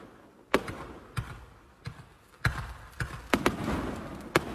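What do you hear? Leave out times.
Consumer fireworks cakes firing in rapid succession.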